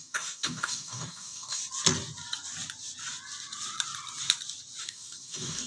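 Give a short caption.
Chrome-plated brass shower mixer fittings clinking and scraping against each other as the union nuts and cover cups are worked onto the wall connectors by hand: irregular small metallic clicks and knocks.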